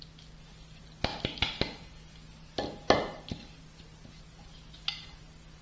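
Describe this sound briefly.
Knocks and clatter of a drilled pine board being handled on a tile floor.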